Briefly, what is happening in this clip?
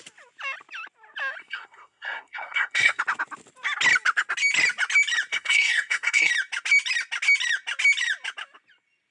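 Francolin (teetar) calling.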